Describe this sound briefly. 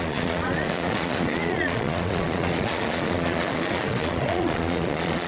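R46 subway train pulling out of the station and passing close by: a loud, steady running noise with wheel clatter.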